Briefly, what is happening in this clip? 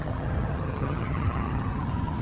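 Steady low rumble of road traffic.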